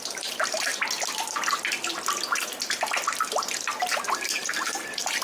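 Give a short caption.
Water trickling and dripping in a stone courtyard fountain: a soft run of irregular small drips and splashes.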